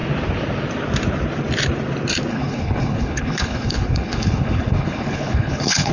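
Scattered light clicks and taps of a metal Beyblade top and its plastic launcher being handled over a plastic bowl, with a louder clatter of clicks about five and a half seconds in as the launcher is brought down over it.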